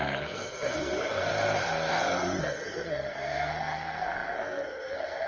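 Zombie groaning: a run of low, drawn-out, wavering groans from a human voice, starting almost at once and following one after another.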